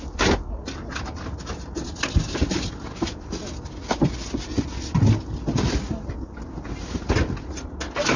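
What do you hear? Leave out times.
Scattered knocks and clicks of grill parts being handled during unboxing and assembly, a few sharp taps among quieter rustling.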